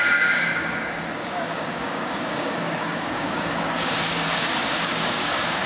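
New York City Subway G train pulling into an underground station: a steady rumble of wheels on the rails, with a brief high squeal in the first second. From about four seconds in a hiss rises over the rumble for about two seconds as the train draws alongside.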